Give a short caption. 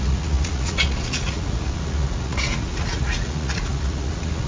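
Light clicks, taps and rustles of thin cardboard and paper being handled as the iPhone box's documentation sleeve is pulled from the tray and opened, scattered irregularly over a steady low hum.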